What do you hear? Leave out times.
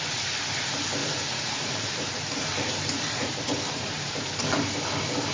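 Onion-tomato masala sizzling and hissing in a hot metal kadhai, with water just added.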